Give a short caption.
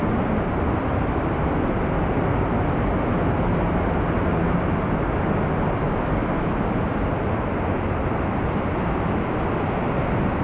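Steady rush of wind over the microphone of a camera carried on a moving bicycle, an even noise with no tones in it.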